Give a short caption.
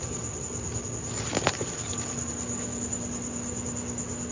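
Steady, high-pitched trilling of an outdoor insect chorus, with a couple of faint ticks.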